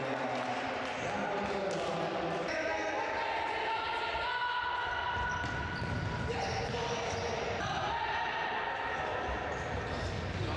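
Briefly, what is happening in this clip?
Futsal ball being kicked and bouncing on a wooden sports-hall floor.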